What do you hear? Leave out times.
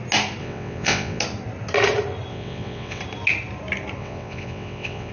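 An egg being knocked against a steel bowl and cracked open: a string of short, sharp taps and clicks at uneven intervals.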